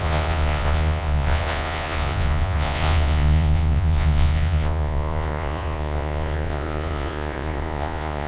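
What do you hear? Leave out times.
Diesel locomotives hauling trains past, engines running with heavy low rumble.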